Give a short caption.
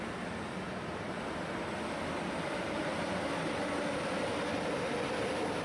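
Street traffic with heavy diesel semi-trucks pulling end-dump trailers.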